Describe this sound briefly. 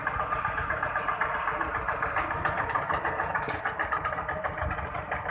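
Tractor's diesel engine idling steadily.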